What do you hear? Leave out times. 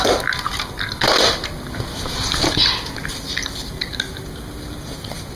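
Nerf Nite Finder dart blaster being test-fired over and over.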